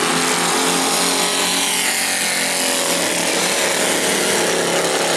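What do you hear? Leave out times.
A field of Bomber-class stock car engines at full throttle just after a green-flag start, many engine notes overlapping as the pack races.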